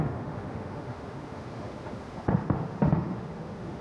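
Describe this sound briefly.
Aerial firework shells bursting in a display.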